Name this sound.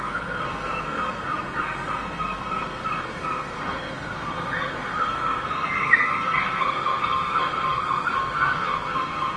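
audience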